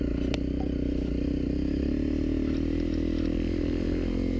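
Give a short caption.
Dirt bike engine running on the trail, its revs rising and falling constantly as the throttle is worked.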